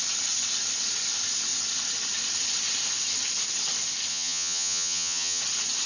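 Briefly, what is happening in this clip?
Burger patties sizzling steadily in a frying pan.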